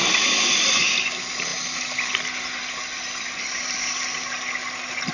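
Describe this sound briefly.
Scuba diver breathing through a regulator underwater: about four slow breaths, each a high hiss on the inhale and a bubbly rush of exhaled air. A faint steady hum sounds between the breaths.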